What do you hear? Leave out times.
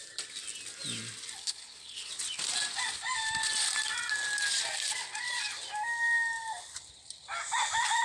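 A rooster crowing.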